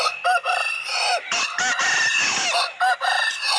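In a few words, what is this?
rooster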